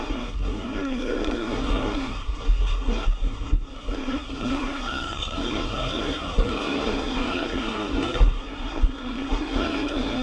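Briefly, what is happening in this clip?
Dirt bike engine revving up and dropping back again and again as it is ridden hard along a trail, with wind buffeting on the microphone.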